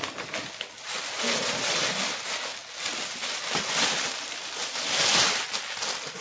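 Thin plastic carrier bags and a clear plastic garment cover rustling and crinkling as they are gripped and pulled apart by hand, in uneven swells.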